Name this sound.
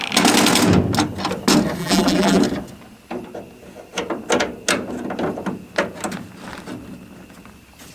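power drill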